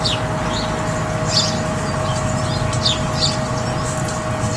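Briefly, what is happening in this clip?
Small birds chirping.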